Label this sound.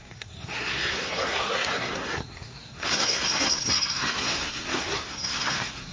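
tent fabric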